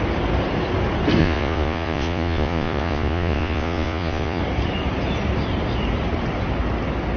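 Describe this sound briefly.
Steady rumble of surrounding city traffic: a constant noise with no distinct events in it.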